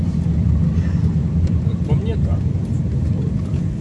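Steady low rumble of road and engine noise inside a moving car's cabin, with faint voices in the car.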